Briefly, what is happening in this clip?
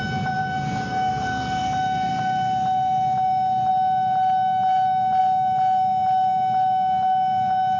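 Railway level-crossing warning alarm sounding one steady, unbroken tone, over the low running of a crowd of motorcycle engines idling at the crossing.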